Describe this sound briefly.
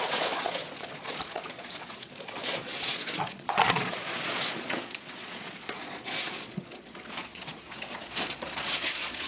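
Wrapping paper rustling and tearing in irregular, crackly bursts as presents are unwrapped.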